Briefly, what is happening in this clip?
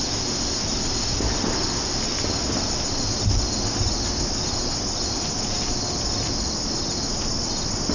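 Steady chorus of insects singing in a continuous high trill.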